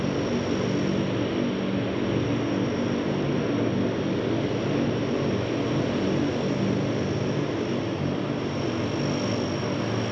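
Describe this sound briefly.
Several Lockheed C-130 Hercules taxiing nose to tail, their four-engine turboprops running steadily: a low propeller hum under a high, even turbine whine.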